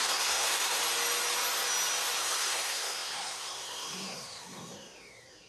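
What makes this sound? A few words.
power drill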